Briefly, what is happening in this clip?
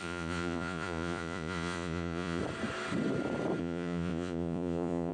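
M1 Abrams tank's gas-turbine engine running with a steady high whine.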